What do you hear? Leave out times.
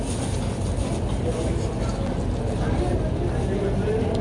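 Restaurant background noise: indistinct voices over a steady low rumble.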